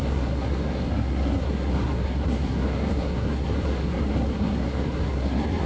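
Airbus A318's CFM56 engines and airflow heard inside the passenger cabin during the climb: a steady, deep rumble with a faint constant hum above it.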